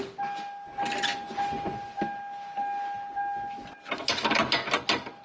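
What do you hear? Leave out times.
Irregular metallic clicks and clanks as the front suspension and hub are moved and handled by hand, to check for play in the link.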